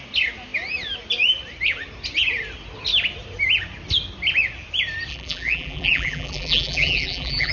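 Small songbirds chirping and singing, several short rising and falling chirps a second overlapping from more than one bird, over a low rumble that grows stronger in the second half.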